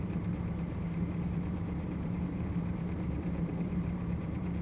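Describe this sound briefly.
Caterpillar C13 diesel engine of an MCI D4500CL coach running.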